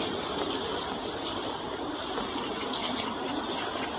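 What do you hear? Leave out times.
Steady, high-pitched chorus of insects trilling without a break.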